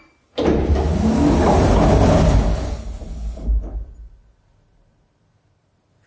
Elevator doors recorded close with a pair of AKG C391B's.